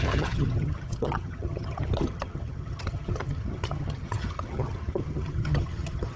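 Small fishing boat on the water: a steady low rumble with many scattered small clicks and knocks.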